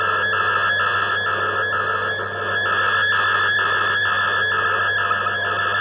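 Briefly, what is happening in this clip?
Shortwave digital-mode picture transmission from a VOA Radiogram broadcast, heard through a TRIO 9R-59DS tube receiver.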